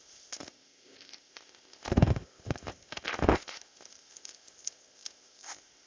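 Two loud, low rumbling bursts of noise on the microphone a little past the middle, followed by scattered light clicks and crackles.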